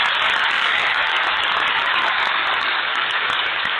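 Audience of schoolchildren applauding: many hands clapping, loud and steady.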